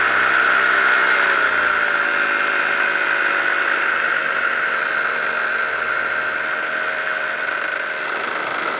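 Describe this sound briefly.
Paramotor engine running steadily in flight, with a strong high whine over its note.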